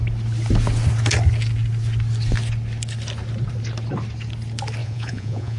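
Steady low hum of a boat's motor, with scattered sharp clicks and knocks and a brief hiss about half a second in.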